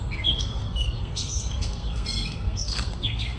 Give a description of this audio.
Birdsong in Rock Creek Park on a Saturday evening after a storm